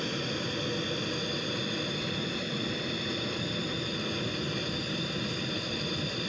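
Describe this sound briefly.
Handheld gas blowtorch burning steadily with a loud rushing hiss as it heats a steel ball to red hot.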